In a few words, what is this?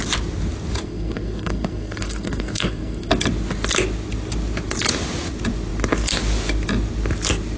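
plastic tray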